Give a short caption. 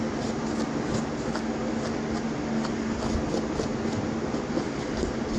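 Steady hum of an electric fan running, with a faint constant tone, and faint scuffs of a sponge brush working paint over sticky plastic sheeting.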